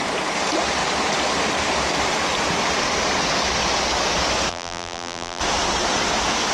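Shallow, rocky mountain creek flowing around a wading angler's boots: a steady, even rush of moving water.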